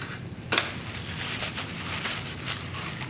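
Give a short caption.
Paper shop towels rustling and crinkling as a metal shaft is rubbed clean by hand.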